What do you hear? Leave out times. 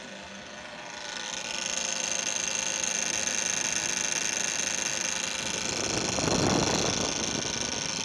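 Home-built rotor-balancing rig spinning a wheel on its shaft.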